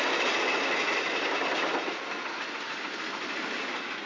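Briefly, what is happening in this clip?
Rail cars rolling on track.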